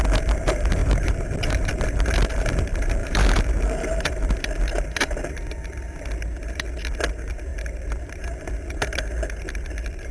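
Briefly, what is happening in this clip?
Wind buffeting the microphone of a camera riding along on a mountain bike, with frequent knocks and rattles as the bike jolts over a bumpy dirt trail.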